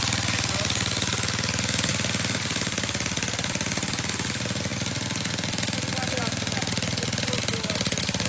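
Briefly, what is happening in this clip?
Small gasoline engines of custom-built motorized chopper bicycles running steadily close to the microphone, in an even, unbroken drone.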